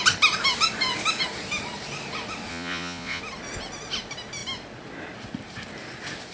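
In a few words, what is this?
dog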